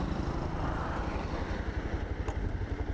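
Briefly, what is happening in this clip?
Bajaj Pulsar NS200's liquid-cooled single-cylinder engine running steadily as the motorcycle is ridden along the road, heard from the rider's seat.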